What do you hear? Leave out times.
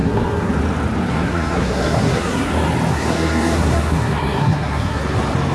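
Street traffic.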